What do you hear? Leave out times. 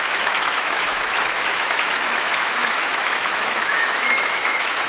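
Audience applauding, a dense crackle of many hands.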